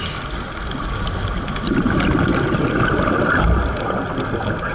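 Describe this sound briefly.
Underwater sound picked up through a diving camera's housing: a scuba diver's regulator breathing.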